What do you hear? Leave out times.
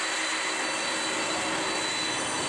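A Boeing 747-400's four jet engines run at taxi power as the airliner rolls and turns at the runway end, a steady roar with a high whistling whine.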